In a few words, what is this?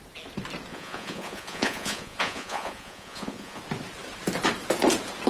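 knocking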